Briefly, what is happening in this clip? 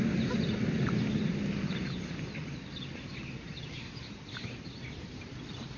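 Outdoor ambience.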